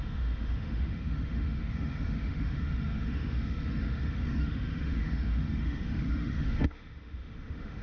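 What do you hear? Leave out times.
Suzuki 600 Bandit inline-four engine running under way, heard from the riding bike with the rush of wind and road noise over the microphone.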